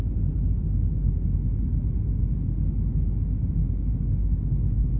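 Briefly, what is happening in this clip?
Steady low rumble of engine and airflow noise heard inside a jet airliner's cabin during descent.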